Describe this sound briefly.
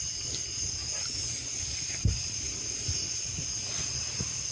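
Steady high-pitched insect chirring, like crickets.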